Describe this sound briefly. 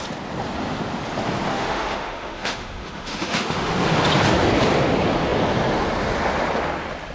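Small sea waves breaking and washing over a pebble beach.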